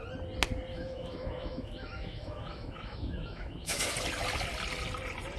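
Water poured in a thick stream into an empty stainless-steel cooking pot, starting suddenly about three and a half seconds in and splashing loudly. Before it, birds chirp over and over outdoors, and there is a single sharp click about half a second in.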